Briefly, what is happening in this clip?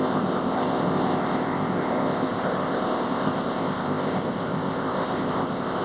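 SKM Trójmiasto electric multiple unit rolling along the platform as it brakes to a stop: a steady rush of wheels and running gear.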